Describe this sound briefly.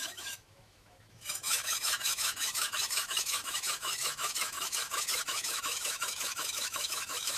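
Cleaver blade being honed on a wet sharpening stone: fast back-and-forth strokes of steel scraping across the stone. The strokes come in long runs with brief pauses.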